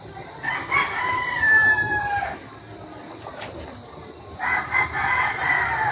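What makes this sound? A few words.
rooster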